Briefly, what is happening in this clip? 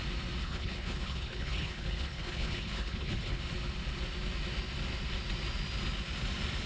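Heavy wind rushing over the microphone of a camera on a Kawasaki Ninja H2 at road speed, with the bike's supercharged inline-four running at a steady cruise underneath. The sound stays even throughout.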